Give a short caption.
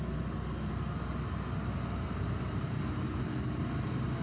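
Hitachi ZX210LC-3 hydraulic excavator's diesel engine running steadily as the machine works its hydraulics and turns.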